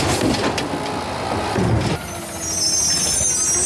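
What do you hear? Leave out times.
2016 Peterbilt 320 automated side-loader garbage truck running while its hydraulic arm lifts and tips green-waste carts, with a series of loud bangs as the cart is shaken out and its lid slams open. Birds chirp briefly in the background a few times.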